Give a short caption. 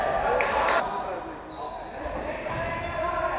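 A basketball game in a large hall: a ball bouncing on the wooden court and players' feet, with players' voices calling out in short spells, all echoing.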